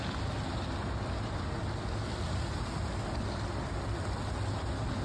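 Steady outdoor wind rumbling and buffeting on a phone microphone, with no distinct events.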